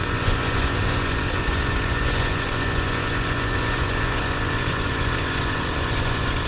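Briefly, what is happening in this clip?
Small motor scooter engine running while riding, holding a steady speed with an even engine note.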